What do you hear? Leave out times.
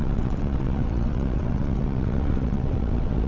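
Superbike engines idling steadily at a standstill.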